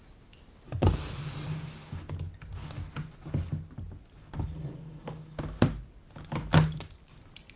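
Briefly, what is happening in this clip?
Handling of a thin acetate plate wrapped in aluminium foil over a plastic tub.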